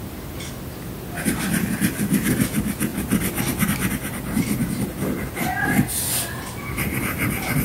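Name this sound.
glue bottle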